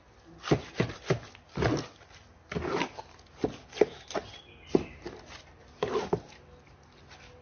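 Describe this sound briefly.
A small pointed trowel scraping and knocking against the sides of a terracotta basin as it mixes a wet, grey, mortar-like mix, in irregular strokes.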